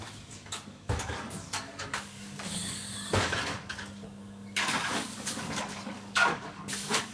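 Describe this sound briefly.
Irregular mechanical clunks and knocks from the installation's moving figures, some sharp and loud.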